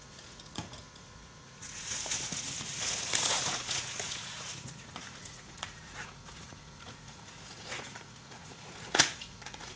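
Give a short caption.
Packaging being handled.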